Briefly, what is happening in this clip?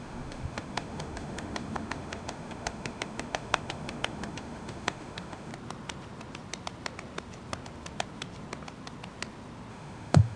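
Hands kneading a lump of wet red clay: a run of small, irregular clicks and squishes.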